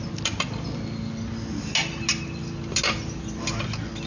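Scattered sharp clicks and light metallic clinks from a puppy moving and licking, the clinks typical of a collar tag, over a steady low hum.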